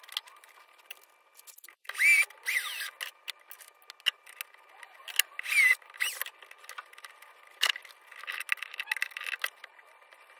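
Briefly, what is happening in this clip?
Small wooden box and tools handled on a wooden workbench: scattered clicks, taps and scrapes.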